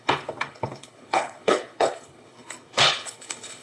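A tarot deck being handled on a table: about six sharp taps and knocks with short quiet gaps between, the loudest about three seconds in.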